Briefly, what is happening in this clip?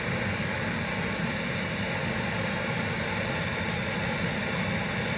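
A MAP-Pro gas hand torch burning with a steady rushing hiss as its flame heats a copper joint at a refrigerator's filter drier for silver brazing.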